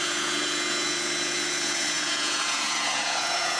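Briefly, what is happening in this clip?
Large radio-controlled model helicopter flying low: a steady high whine of its motor and spinning rotor, the tone sweeping up and down as it moves about.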